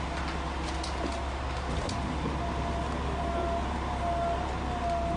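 Steady low hum inside a stationary diesel railcar with its engine idling. A thin wavering tone rises over it from about halfway through, with a few faint clicks.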